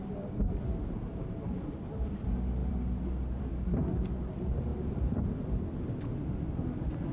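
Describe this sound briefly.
Distant fireworks shells bursting as dull booms over a low rumble.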